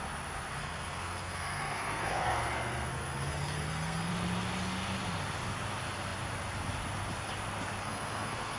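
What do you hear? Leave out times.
Road traffic going by.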